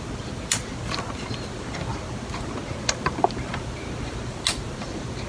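A few isolated sharp clicks in a quiet room, the loudest about half a second in and about four and a half seconds in, with fainter ticks between: a light's switch being pressed again and again as the light fails to come back on.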